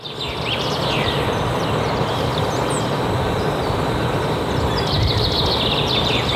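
Backpacking canister gas stove burning steadily under a steaming pot, starting about a third of half a second in, with birds chirping over it, more often in the second half.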